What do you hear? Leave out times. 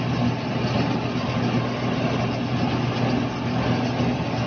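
Combine harvester running under load, its six-cylinder turbo Mercedes diesel engine and threshing machinery making a loud, continuous drone.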